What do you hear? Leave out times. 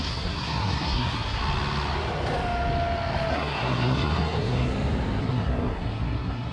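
Farm tractor diesel engine running loud and steady under load while pushing soil.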